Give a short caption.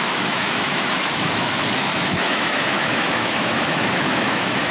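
Heavy rain pouring down onto a paved street, a dense steady hiss whose tone shifts abruptly several times.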